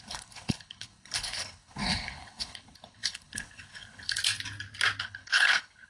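Small plastic packaging and miniature items being handled: intermittent crinkling and rustling, with a run of sharper rattles and clicks in the second half and one last sharp click near the end.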